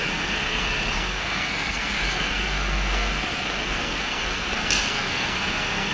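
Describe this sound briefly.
Go-kart engines running steadily during an indoor kart race. A few sharp knocks break through.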